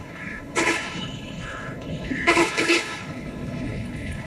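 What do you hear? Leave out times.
Vehicle horns honking over a steady background rumble.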